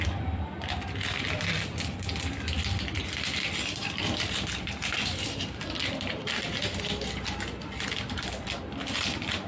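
Small foil-plastic instant coffee sachet crinkled and handled, a run of irregular crackles and clicks.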